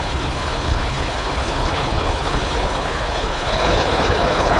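Freight train led by an EMD SD60E diesel locomotive approaching down the line: a steady rumble that grows a little louder over the last couple of seconds.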